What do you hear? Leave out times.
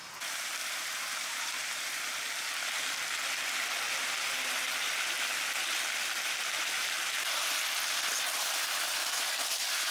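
Chicken pieces frying in a metal karahi.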